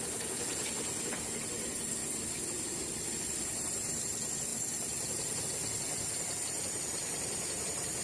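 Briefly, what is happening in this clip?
Maxi jumbo roll toilet paper production line running: a steady, continuous machine drone with a constant high-pitched whine over it.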